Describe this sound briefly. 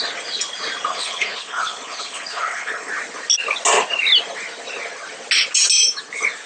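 A spatula scraping and knocking against a frying pan and a stainless steel cooking pot: scattered sharp clinks and short scrapes.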